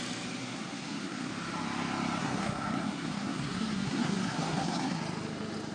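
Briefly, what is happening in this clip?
Road traffic passing.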